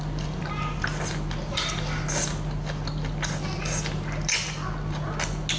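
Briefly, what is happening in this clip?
Wet slurping, sucking and chewing as long sauced octopus tentacles are drawn into the mouth, in irregular bursts, with a few sharp clicks.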